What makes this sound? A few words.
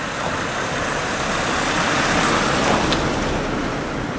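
traffic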